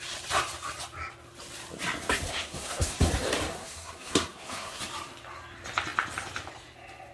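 Two bulldogs, an American Bulldog and an English Bulldog puppy, panting during rough play, with irregular short rustles and knocks as they tussle.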